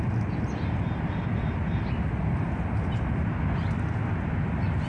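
Steady low rumbling noise, with faint, high bird chirps several times.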